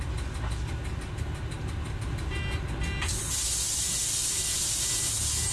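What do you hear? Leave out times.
Y1 diesel railcar running slowly, heard from the driver's cab as a steady low engine and running rumble.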